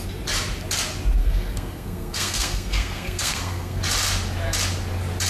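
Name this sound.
camera shutter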